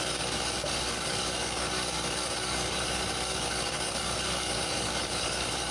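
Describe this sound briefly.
Stihl two-stroke chainsaw running steadily at low speed with a few light clicks.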